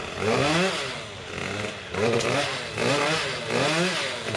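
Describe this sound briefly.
Vespa Ciao moped's small two-stroke engine being revved on the spot, the throttle blipped over and over so the pitch climbs and drops back many times in quick succession.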